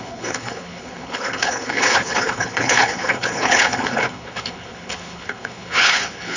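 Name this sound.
plastic mechanism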